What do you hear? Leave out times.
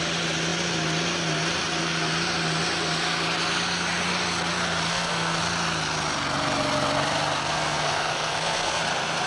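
Diesel pulling tractor's engine running flat out under full load as it drags a weight-transfer sled down the track, a loud, steady high engine note with a dense roar of exhaust over it.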